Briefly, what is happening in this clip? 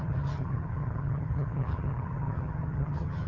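Steady low background rumble, with a few faint short ticks.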